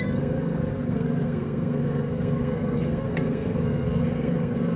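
Power XL Vortex air fryer's fan running with a steady hum while it preheats. A single short control-panel beep sounds right at the start, with a couple of faint clicks about three seconds in.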